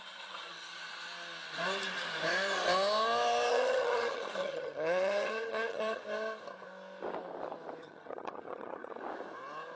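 BMW 318is E36 rally car's four-cylinder engine driven hard, its pitch climbing and dropping through several quick gear changes. In the last few seconds a rough crackling noise joins the engine.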